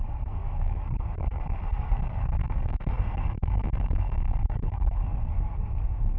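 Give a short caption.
Mitsubishi Lancer Evolution X at speed on a rally stage, heard from a camera mounted on the outside of the car: a steady rumble of wind rush and engine, with the sound cutting out for an instant a few times.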